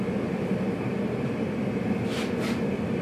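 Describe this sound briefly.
Propane gas forge burner running with a steady rushing noise, with a few scattered metallic clinks of tongs and steel.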